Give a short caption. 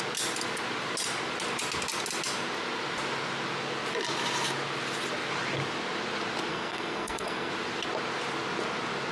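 Scattered light clicks, clinks and rustles of bottles and a plastic pouch being handled and a drink poured into a stainless steel tumbler on a stone counter, over a steady low hum.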